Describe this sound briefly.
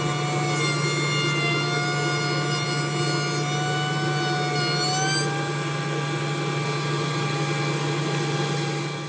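Router table running, a high whine over a steady low hum, as the bit cuts a groove along solid cherry stock.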